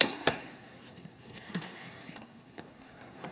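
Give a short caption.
Plastic outlet wall plate clicking and tapping against the receptacles and wall as it is test-fitted by hand.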